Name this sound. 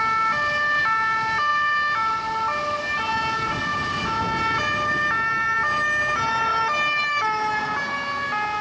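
police siren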